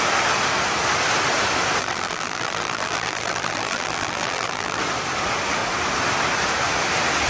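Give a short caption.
Heavy rain pouring steadily, with the noise swelling and easing as it comes down harder in gusts.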